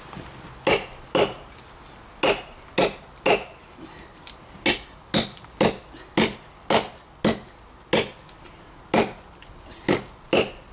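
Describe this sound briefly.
Cold Steel Trail Hawk tomahawk chopping into a hard seasoned elm log.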